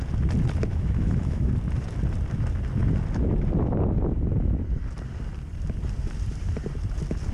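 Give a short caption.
Wind on the microphone over the crunch of tyres on loose rock and the clattering rattle of a chromoly hardtail mountain bike riding a stony trail.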